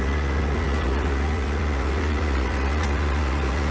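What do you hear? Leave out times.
Kubota L4701 tractor's diesel engine running steadily under load, heard from the operator's seat while it pushes snow.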